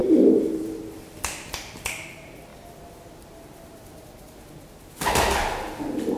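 Domestic pigeon cooing in low, rumbling coos at the start and again over the last two seconds. A couple of sharp taps come between 1.2 and 1.5 seconds in, and there is a short burst of noise a little past 5 seconds.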